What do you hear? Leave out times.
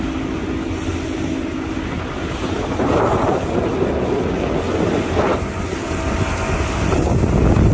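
A motorboat running at speed, with its motor's drone buried under heavy wind noise on the microphone and rushing water.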